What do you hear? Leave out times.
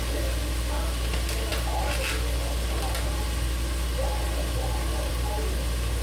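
Ground beef sizzling steadily as it browns in a pot.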